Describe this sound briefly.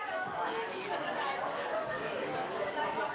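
Audience chattering in a hall: many voices overlapping, no one voice standing out.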